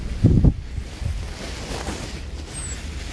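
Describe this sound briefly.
Great tits giving short, high, thin calls several times over a steady rustling hiss.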